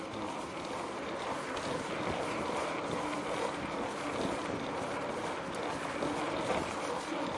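Knobby bicycle tyre rolling on pavement: a steady rushing with a faint hum, wind buffeting the bike-mounted microphone, and scattered knocks as the bike goes over bumps and seams.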